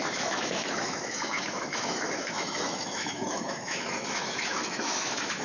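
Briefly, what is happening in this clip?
A group of young pigs eating fresh-cut grass: a steady jumble of chewing, crunching and snuffling, full of small crackles.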